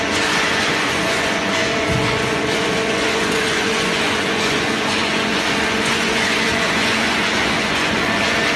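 Horizontal hydraulic waste-paper baler and its feed conveyor running: a steady machine hum with a few held tones over an even rush of industrial noise.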